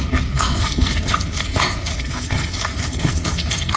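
Raw chicken leg meat being kneaded by hand with salt in a stainless steel bowl: wet squelching and squishing, with a few sharper clicks.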